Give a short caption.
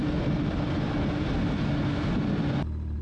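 Snowmobile running at steady speed over snow, its engine tone held steady under a heavy rush of wind and track noise.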